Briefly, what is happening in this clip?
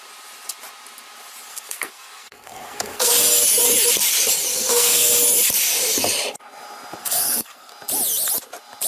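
Workshop tool work: several loud runs of a power tool.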